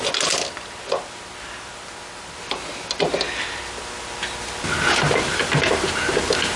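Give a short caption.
Metal washers and bolt of a stabilizer-bar end link clinking and clicking as the link is put together by hand.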